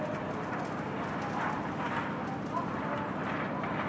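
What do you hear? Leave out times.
Railway station platform ambience.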